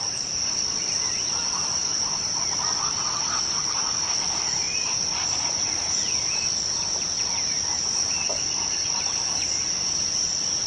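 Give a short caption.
A steady, high-pitched insect chorus drones without a break, with scattered short bird calls over it.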